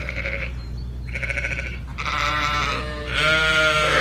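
Zwartbles sheep bleating: about five wavering calls one after another, the last one the loudest.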